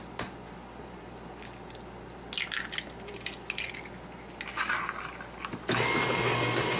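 An egg is rapped a few times on the rim of a stainless steel mixing bowl and its shell crackles as it is pulled apart. A KitchenAid stand mixer then switches on a little before the end and its motor runs steadily.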